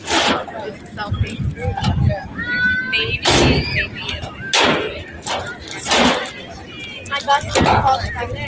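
Voices of spectators outdoors, calling out at a distance, broken by several short loud rushes of noise.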